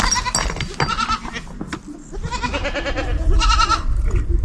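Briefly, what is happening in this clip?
Livestock bleating.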